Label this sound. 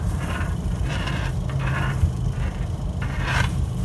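scratching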